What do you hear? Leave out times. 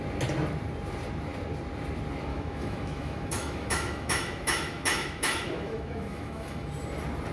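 Semi-automatic masking tape slicer running with a steady motor hum.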